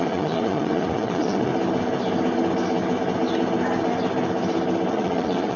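A steady machine hum of several even tones, unchanging throughout, with faint light ticks of a pen writing on paper.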